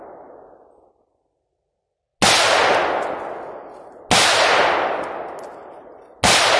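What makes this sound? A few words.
rifle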